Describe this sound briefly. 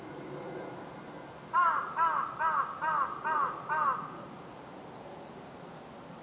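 Birds in the tree canopy.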